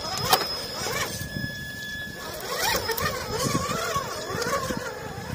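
Electric motor and gearbox of an RC crawler truck whining faintly, the pitch rising and falling as the throttle changes, with one sharp click about half a second in.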